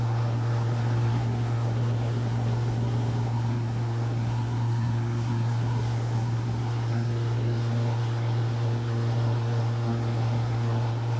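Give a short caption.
Light aircraft's piston engine and propeller droning steadily in cruise, with a strong low, even hum, heard from inside the cabin.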